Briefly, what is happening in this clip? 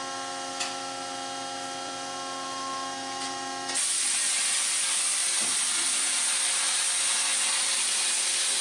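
Xilix Spectrum waterjet cake cutter.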